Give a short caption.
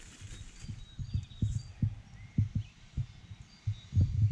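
Irregular low thuds and rumble close to the microphone.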